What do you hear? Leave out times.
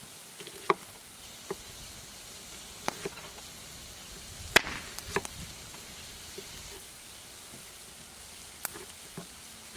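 Kitchen knife slicing an onion on a wooden cutting board.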